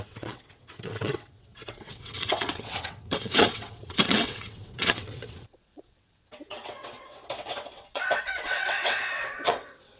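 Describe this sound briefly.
A wooden pole knocks and scrapes inside a clay tandoor oven in a series of sharp irregular hits. Chickens cluck and a rooster crows in the background.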